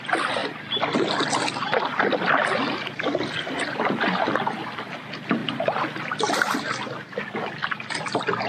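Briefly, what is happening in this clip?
Kayak paddle strokes: the blades dipping into the water, with repeated small splashes and dripping.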